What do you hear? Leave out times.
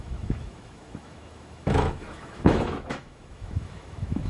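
A door being opened and closed, with irregular knocks, thumps and handling noise as the camera is carried through it.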